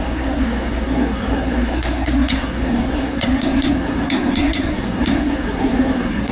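Wooden graphite pencils clicking together as they are crossed and knocked against each other: about eleven sharp, light clicks, mostly in quick groups of three, starting about one and a half seconds in. A steady low hum runs underneath.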